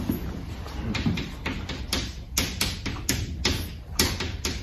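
Chalk tapping and scratching on a chalkboard as a formula is written: a quick run of sharp clicks and short scrapes, thicker from about halfway through.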